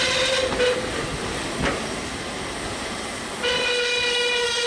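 Steam locomotive whistle sounding twice: a short blast at the start and a longer, steady blast of about two seconds beginning past the halfway point. Between the blasts a passenger coach rolls past, its wheels clicking twice over rail joints.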